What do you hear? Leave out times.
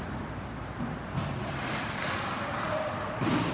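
Ice hockey game sounds in a rink.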